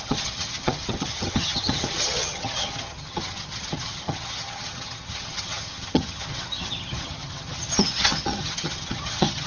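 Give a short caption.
Irregular knocks, thuds and scrapes of a wooden stick jabbing soil into a large pot around a tree's root ball, with small birds chirping now and then.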